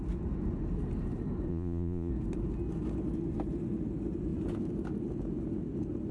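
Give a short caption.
Steady low rumble of a moving vehicle.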